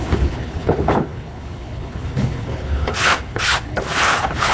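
A couple of light knocks about a second in, then a run of about five short rubbing or scraping strokes from about three seconds in.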